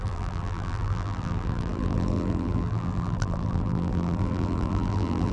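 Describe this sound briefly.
Engine of a motor vehicle running steadily, its pitch slowly rising and falling.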